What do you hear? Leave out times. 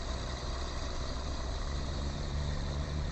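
A heavy diesel engine running steadily with a deep, even throb, laid over as the sound of the toy tractor, broken by three brief dropouts where the footage is cut.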